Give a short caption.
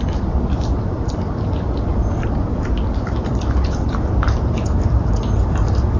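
A puppy chewing and biting mouthfuls of plain cooked spaghetti from a plate, with many small, quick, wet mouth clicks.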